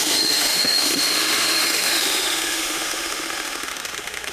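Electric hand mixer running with its beaters in a stainless steel bowl of egg and sugar, a steady motor whine that slowly drops in pitch and fades over the second half as it winds down.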